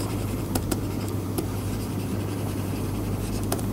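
Stylus writing on a pen tablet: faint scratches and a few light taps of the pen tip, over a steady low hum.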